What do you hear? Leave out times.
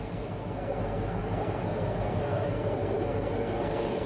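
DC Rail Class 60 diesel locomotive approaching and passing, its eight-cylinder Mirrlees diesel engine running and its wheels running on the rails.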